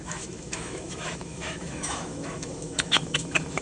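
Rhodesian Ridgeback giving a quick run of five or six short, sharp yips about three seconds in, the first of them the loudest.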